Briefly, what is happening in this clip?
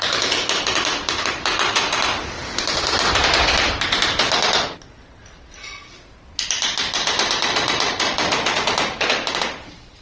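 Small metal blade scraping mortar out of the joints between ceramic floor tiles in rapid short strokes. The scraping comes in three long bouts.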